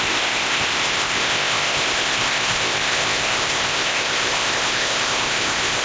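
Steady rain falling on grass and leaves, an even, unbroken hiss.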